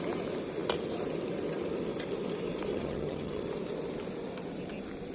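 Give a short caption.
Fish pakoras deep-frying in hot oil in an iron kadai: a steady, dense sizzle.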